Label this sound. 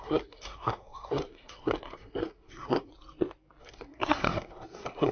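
ice crunching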